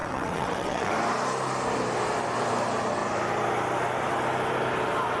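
Toyota Fortuner's engine running hard at steady revs as it drives through deep mud, with a broad rushing noise over it.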